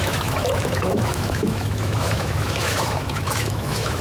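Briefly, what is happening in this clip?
Water lapping and trickling against a partly sunken shipwreck and a kayak, with a few small scattered clicks and knocks.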